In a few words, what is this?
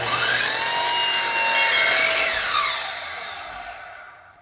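miter saw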